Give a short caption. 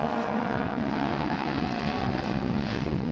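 Caterham Seven race cars' four-cylinder engines running hard as a pack goes through a corner. Several engines overlap, their pitch rising and falling with revs and gear changes.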